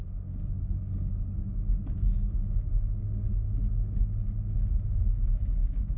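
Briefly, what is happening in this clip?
Vehicle engine and tyre rumble on a snow-packed road, heard from inside the cabin: a steady low drone.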